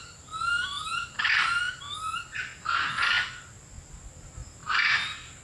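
Long-tailed macaques calling noisily: several short harsh calls a second or two apart, with quick rising chirps between them.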